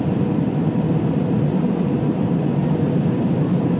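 Airbus A320 cabin noise heard from a window seat in flight: a steady rush of engine and airflow noise with a faint constant hum running through it.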